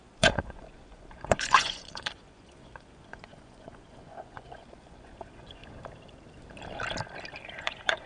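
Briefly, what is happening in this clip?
Underwater sound on a spearfishing dive.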